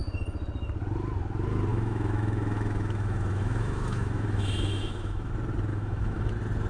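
Motorcycle engine running at low speed, heard from the rider's seat. About four and a half seconds in there is a brief high-pitched sound.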